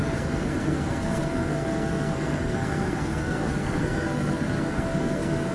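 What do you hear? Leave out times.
Steady airliner cabin noise on the ground after landing: jet engines at idle and air-conditioning hiss, with faint steady whining tones.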